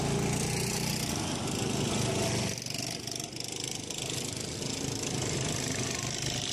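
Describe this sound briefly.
Small go-kart engines running as karts drive around the track.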